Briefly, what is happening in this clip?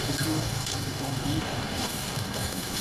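Thai-style omelet frying in hot oil in a steel wok, sizzling steadily.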